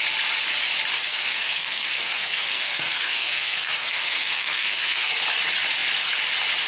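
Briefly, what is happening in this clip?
Pieces of mackerel tuna frying in oil in an aluminium wok over a low gas flame.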